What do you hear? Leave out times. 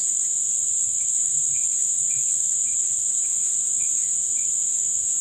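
Steady high-pitched chorus of insects, with a few faint sharp clicks and soft rustles scattered through it.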